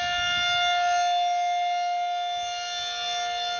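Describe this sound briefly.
Federal Signal 2001 DC electromechanical outdoor warning siren sounding a steady held wail during a siren test.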